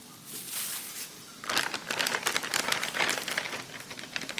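Thin plastic bag crinkling and rustling as it is handled; the crackle turns dense and busy a little under two seconds in.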